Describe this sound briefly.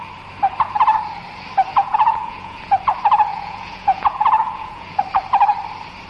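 Müller's barbet (black-browed barbet), a mountain barbet, calling.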